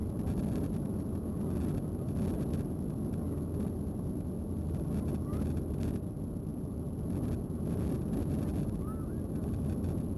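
Steady jet-engine roar and rushing air from the Boeing 737-800's CFM56-7B turbofans, heard inside the cabin during the climb after takeoff, deep and unbroken with a faint high whine above it.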